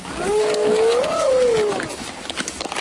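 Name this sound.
wildebeest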